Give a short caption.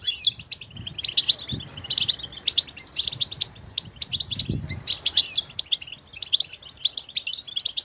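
A group of European goldfinches chattering: a dense, unbroken run of quick, high twittering call notes. These are the excited mating and readiness calls of the kind that rouse silent males to sing.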